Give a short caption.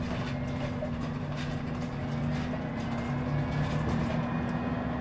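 Scania L94UB city bus heard from inside the passenger cabin while driving: its diesel engine runs steadily with a ZF automatic gearbox whine, and light rattles and clicks come from the interior.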